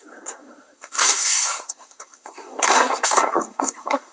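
Clear plastic zip-top bag rustling and crinkling as it is handled and opened, with louder bursts about a second in and again about two and a half seconds in.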